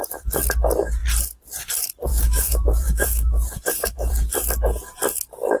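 Stone roller scraping back and forth over a grooved stone grinding slab (sil-batta), wet-grinding soaked rice and urad dal into batter by hand, in repeated rasping strokes. The strokes pause briefly about a second in.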